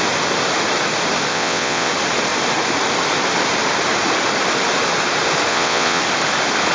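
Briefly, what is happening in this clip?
Dunn's River Falls.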